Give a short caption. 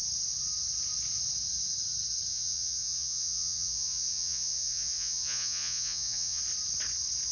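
Steady, high-pitched insect chorus.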